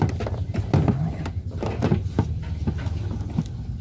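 Cables and their plugs being handled and fitted: a few irregular knocks and clicks, the loudest about a second in, over low rustling handling noise.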